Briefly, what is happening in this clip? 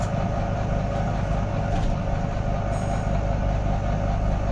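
Volvo B9TL double-decker bus's six-cylinder diesel engine running with a steady drone, heard from inside on the upper deck.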